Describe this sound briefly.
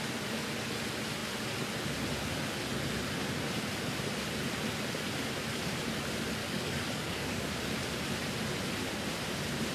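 Small waterfall spilling down a rock face: a steady, even rush of falling water.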